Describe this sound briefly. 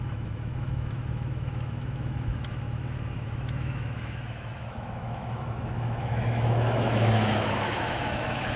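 Steady low hum of an idling vehicle engine.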